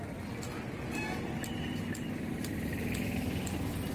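Busy street ambience: a vehicle engine running steadily under people's voices, with a few sharp clicks.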